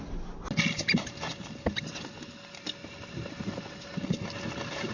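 Shower running: a faint hiss of spray with irregular splashes and taps.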